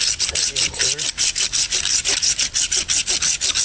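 A steel blade working quickly back and forth against a dry pine stump, a rasping wood-scraping sound at about six strokes a second.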